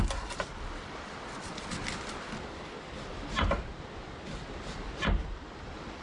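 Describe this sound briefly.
Kitchen knife knocking on a wooden cutting board as an onion is cut.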